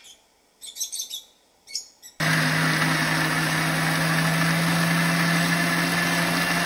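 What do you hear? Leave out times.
Panasonic 1000 W mixer grinder motor running under load, blending crushed peanuts, cocoa and a little water into a thick paste.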